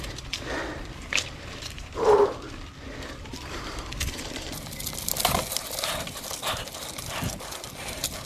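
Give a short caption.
Mountain bike clattering over a rough, loose dirt trail: a steady run of sharp knocks and rattles.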